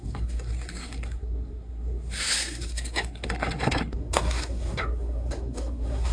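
A paper-foil sachet of powdered ramen soup base is torn open with a short rip about two and a half seconds in. Faint rustling and light ticks follow as the powder is shaken out over the noodles in the cup.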